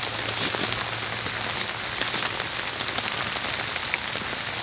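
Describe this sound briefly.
Steady rain falling, with a few sharper ticks of drops standing out now and then.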